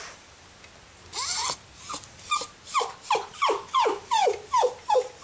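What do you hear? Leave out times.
Cairn Terrier whining with her stuffed toy hedgehog in her mouth.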